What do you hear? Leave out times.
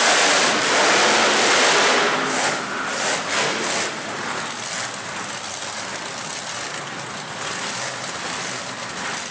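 Monster truck engines revving and running.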